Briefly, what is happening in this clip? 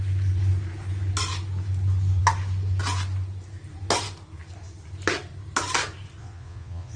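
Metal spatula clanking and scraping against a steel wok while stir-frying vegetables, with irregular sharp clinks over a steady low hum.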